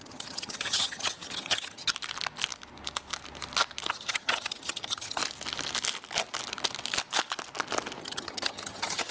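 Foil wrapper of a Topps Chrome baseball card pack crinkling and tearing as it is opened and peeled back by hand: a dense, irregular run of sharp crinkles.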